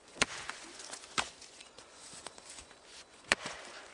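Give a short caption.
An axe chopping into a felled birch trunk, notching it to bucksplit the log.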